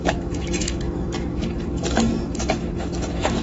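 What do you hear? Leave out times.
Metal kitchen tongs clicking lightly against an air fryer basket and cinnamon rolls while stuck-together rolls are pulled apart: a few faint, scattered clicks.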